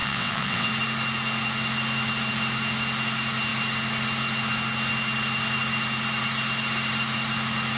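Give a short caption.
Rolls-Royce Tyne turboprop engines of a Vickers Vanguard Merchantman airliner running steadily on the ground. The sound is a steady high-pitched turbine whine over a low drone.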